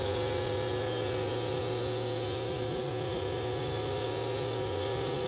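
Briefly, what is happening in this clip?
1987 Wood-Mizer LT40 portable bandsaw mill sawing a spalted maple log: the engine runs steadily under load with the hiss of the band blade cutting wood.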